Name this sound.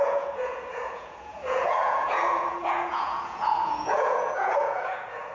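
dog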